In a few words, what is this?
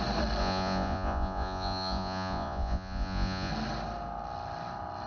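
car engine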